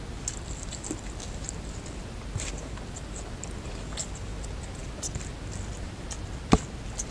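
Small wet, sticky clicks and crackles of fingers working oily curry rice and tearing at a whole cooked goat head on a steel plate, with one sharp knock about six and a half seconds in.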